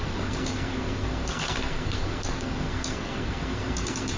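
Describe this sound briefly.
Computer keyboard keys and mouse clicking in short, scattered taps, some in quick clusters, over a low steady hum.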